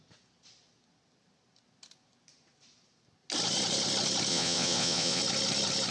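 Starter cranking a Mercury 150 XR6 two-stroke V6 outboard for a compression test, beginning about three seconds in and running on past the end with an even, rapid pulsing. The cylinder under test reads 140 psi, level with the others: even compression.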